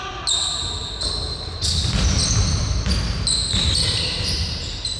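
Basketball being played on a wooden gym floor: sneakers squeak in many short, high-pitched squeals while the ball bounces and players' feet thump, getting busier from about one and a half seconds in.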